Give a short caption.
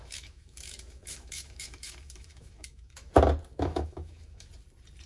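Ratchet wrench clicking in runs as the bolts of a two-stroke engine's power valve cover are undone.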